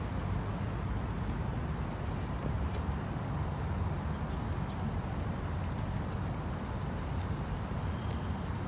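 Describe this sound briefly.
Insects calling.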